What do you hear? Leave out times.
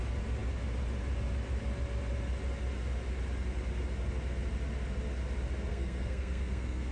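Scania E400 MMC biogas double-decker bus under way, heard from its upper deck: a steady low engine drone with a faint whine that rises and falls as the bus changes speed.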